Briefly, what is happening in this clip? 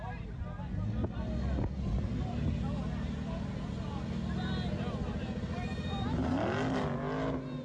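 Engines of a Dodge Ram pickup and a stuck Dodge Charger running under load during a tow out of soft sand.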